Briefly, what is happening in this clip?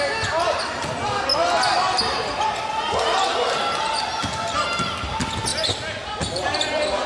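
Court sound of a basketball game: a ball dribbling and bouncing on the hardwood floor, with players' voices calling out across a large, echoing hall.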